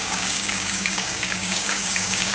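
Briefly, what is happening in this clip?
Marinated chicken leg pieces sizzling steadily as they shallow-fry in oil in a non-stick pan while being turned over with silicone spatulas.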